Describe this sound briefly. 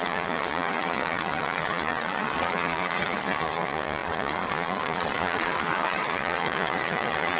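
5-inch gauge Sweet Pea live-steam locomotive running along the track under steam: a rapid exhaust beat with steam hiss.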